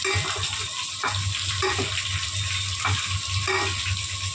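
Stuffed brinjals frying in oil in a metal pot, a steady sizzle, while a wooden spoon stirs them and knocks against the pot about five times.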